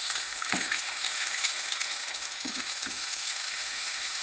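Egg frying in hot oil in a nonstick pan, a steady sizzle, with a few strokes of a wooden spatula as it is scrambled.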